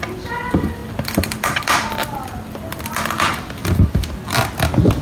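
Long latex modelling balloon squeaking and creaking as it is twisted and handled, an irregular scatter of sharp rubbery clicks and short squeaks, the loudest about one and a half seconds in.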